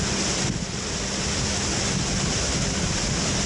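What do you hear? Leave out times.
Steady rush of wind on the microphone mixed with water noise, dipping briefly a few times.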